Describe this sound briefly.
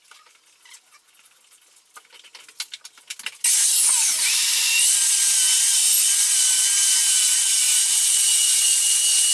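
Floor sanding machine motor running with a high whine.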